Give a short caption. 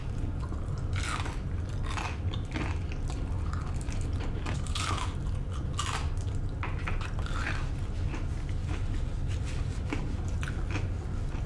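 Close-miked chewing of a battered deep-fried pickle.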